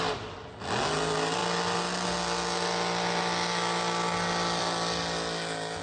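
Mud-bog truck engine revving hard at full throttle. It dips briefly just before half a second in, climbs back up in pitch and holds high, steady revs, then drops away near the end.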